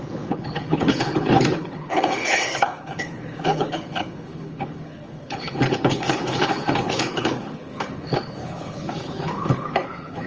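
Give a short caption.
Metal clicks and rubbing as the cut-off saw's vise is slid and its screw handle worked.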